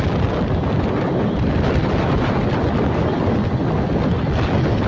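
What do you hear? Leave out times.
Steady, loud rush of wind buffeting the microphone, mixed with the running noise of a moving passenger train on its rails, heard from an open coach door.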